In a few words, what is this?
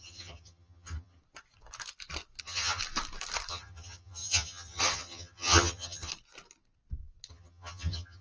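foil wrapper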